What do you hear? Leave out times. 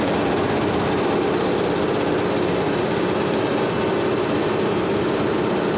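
Bean sprout bubble washing machine running, its spring-mounted vibrating screen making a loud, steady mechanical rattle and din.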